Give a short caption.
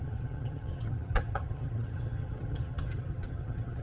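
A few small clicks and taps from handling plastic wire connectors and a handheld motor tester.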